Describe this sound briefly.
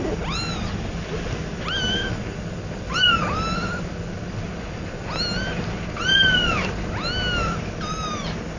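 Kitten meowing over and over: short, high, arching mews, about nine of them.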